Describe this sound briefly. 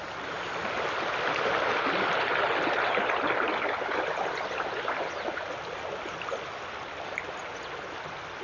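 A shallow stream running over pebbles and stones: a steady rushing of water that swells and eases a few times.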